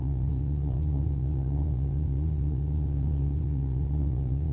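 A steady low hum with nothing else standing out; no crochet-hook or yarn sounds are heard.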